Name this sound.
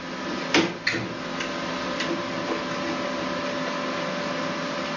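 welding arc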